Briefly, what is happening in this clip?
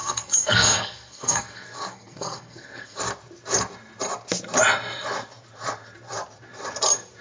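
A faucet mounting nut being turned by hand onto its threaded shank under a sink, with irregular scraping, rubbing and small clicks as the threads catch and slip.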